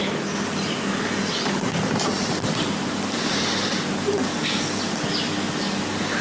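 A short flurry of soft knocks and scuffs about one and a half seconds in, a cat scrambling on a fabric sofa as it tussles with a toy ball. Faint high chirps sound in the background.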